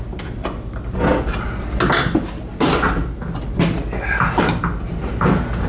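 Hand tools and metal parts clinking and knocking against the metal housing of a Treadle-Vac power brake unit as its hoses are worked off: a string of separate knocks, the sharpest about two and a half seconds in.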